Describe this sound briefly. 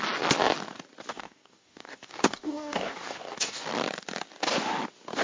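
Footsteps of felt boots crunching in hard, dry frozen snow.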